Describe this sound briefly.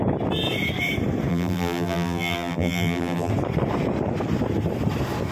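Road traffic running steadily.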